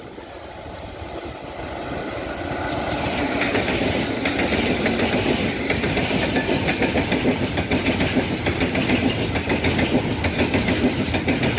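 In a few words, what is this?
freight train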